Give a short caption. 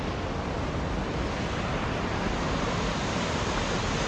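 Loud, steady rush of falling water from a waterfall.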